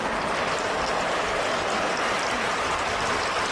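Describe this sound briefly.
Rain and running water: a steady splashing hiss with a scatter of small drip ticks.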